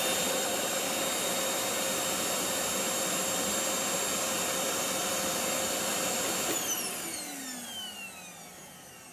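Samsung SC18M21C0VN canister vacuum cleaner switched on, its motor coming straight up to speed with a steady whine, then switched off about six and a half seconds in and winding down with a falling whine. It runs at full power because the faulty speed regulator has been bypassed and the motor is switched directly through the power button.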